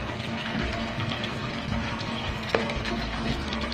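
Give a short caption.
Kitchen faucet running into a shallow stainless steel pan of water, a steady splashing rush.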